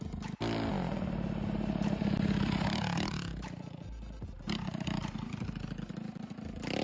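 Mini bike's engine revving as it is ridden. The pitch climbs steeply about half a second in and holds high until about three seconds, then falls away, with shorter rises around five and seven seconds.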